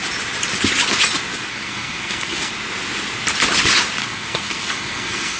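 Rustling and scraping of a cat's clear plastic Elizabethan collar and a satin bedspread as the cat moves and pushes its head into the fabric: short crackly clusters about half a second in and again past the middle, otherwise faint.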